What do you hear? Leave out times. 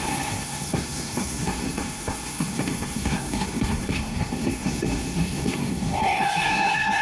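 Pt47 2-8-2 steam locomotive hauling a passenger train out of the station and past: a loud rush of noise as the engine goes by.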